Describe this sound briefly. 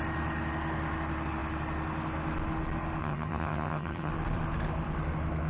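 John Deere 7710's 8.1-litre six-cylinder diesel engine running steadily under load as the tractor draws a reversible deep plough through the soil.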